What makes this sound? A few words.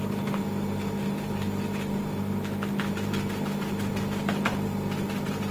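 paper napkin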